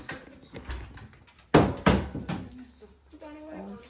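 Front door of a house being opened, with a sharp thump a little under two seconds in, amid short bursts of voices.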